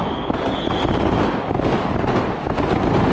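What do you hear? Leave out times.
New Year's fireworks and firecrackers going off in a dense, continuous crackle of bangs.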